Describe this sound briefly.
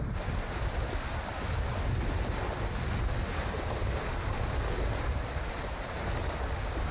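Wind buffeting the microphone over the steady wash of water along a sailing yacht's hull as it sails.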